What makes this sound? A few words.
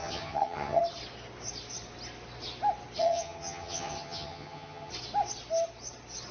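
cuckoo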